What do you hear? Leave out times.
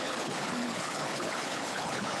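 Steady hiss of rain and running water on a flooded street, with a few faint ticks.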